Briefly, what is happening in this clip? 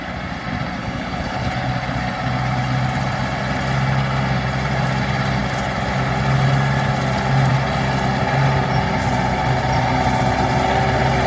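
Farm tractor engine running steadily as it pulls a rotary hay tedder through cut grass.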